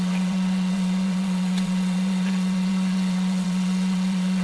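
A steady low hum at one unchanging pitch, with a couple of faint ticks.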